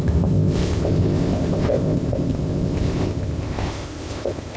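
Wind buffeting the microphone on open water, with small waves lapping against a small boat and a few faint light ticks.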